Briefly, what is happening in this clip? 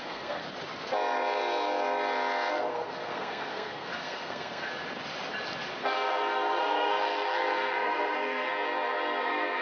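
Freight train rolling past, its wheels clattering over the rail joints.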